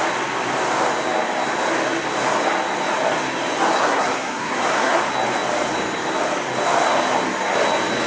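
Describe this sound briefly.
Cordless stick vacuum running over a hard floor.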